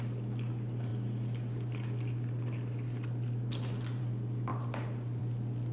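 A man chewing a chicken teriyaki sub on a soft roll and biting into it again about three and a half seconds in, with a few small mouth clicks about four and a half seconds in. A steady low hum runs underneath.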